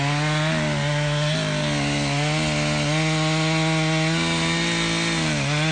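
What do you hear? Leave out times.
Two-stroke chainsaw cutting through a tree trunk, its engine held at a steady high pitch under load.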